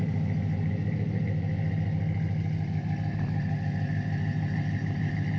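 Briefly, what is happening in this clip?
Chevrolet Silverado 5.3-litre V8 with a BTR Stage 2 truck cam idling steadily, heard at the tailpipes through long-tube headers and a 4-inch-tip exhaust. The idle has a deep note and a slight lope from the cam.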